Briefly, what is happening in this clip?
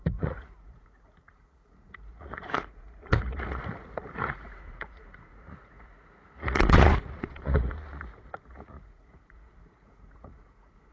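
Surf breaking over a sea kayak's bow and deck-mounted camera.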